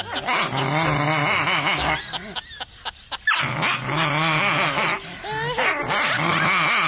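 A dog snarling aggressively in long, wavering growls, with a short break about two and a half seconds in.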